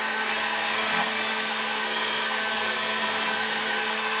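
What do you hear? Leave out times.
Handheld electric heat gun running steadily, its fan giving a high whine over a rush of blown air as it heats the melted plastic on the motor shaft.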